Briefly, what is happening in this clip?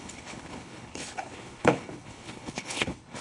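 Unboxing handling noise: a cardboard box and non-woven fabric pouches being handled.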